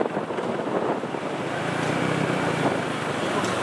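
Steady rushing noise of road traffic with wind buffeting the microphone. A low engine hum shows through it for a second or so about one and a half seconds in.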